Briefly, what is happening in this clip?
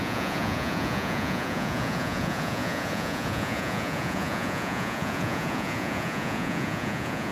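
Muddy floodwater rushing steadily over a low concrete weir and churning into foam below.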